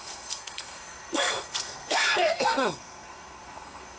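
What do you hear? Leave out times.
A person coughing.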